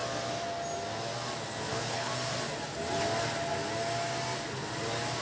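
Several racing scooter engines running at once at high revs, one holding a steady high note while others rise in pitch again and again as they rev.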